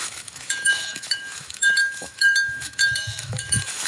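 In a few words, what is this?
goat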